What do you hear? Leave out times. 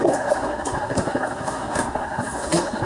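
Cardboard box being opened by hand: flaps scraping and tapping in many small scratchy clicks.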